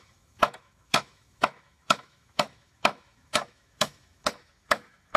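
A hammer striking wooden slats in a steady run of about a dozen blows, roughly two a second, to knock a screw out of the wood.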